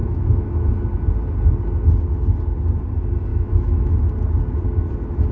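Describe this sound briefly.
Cabin noise of a Boeing 737 MAX 8-200 taxiing, heard from a window seat: a steady low rumble with the CFM LEAP-1B engines' even hum at low taxi thrust, not rising.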